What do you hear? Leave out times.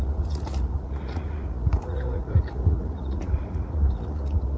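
Footsteps crunching and scraping irregularly on loose rock and gravel, over a low steady rumble.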